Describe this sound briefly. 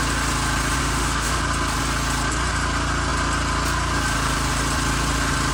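Gas-engine pressure washer running steadily at a constant pitch, with the hiss of the water spray from the wand.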